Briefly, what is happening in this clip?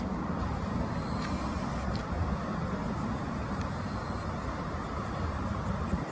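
Boeing 777-200 airliner on final approach, its jet engines at low approach thrust giving a steady, low rumble.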